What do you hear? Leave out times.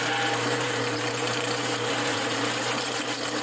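Drill press running with a steady motor hum as its gold twist bit is fed down and drills through a small clamped steel mounting bracket.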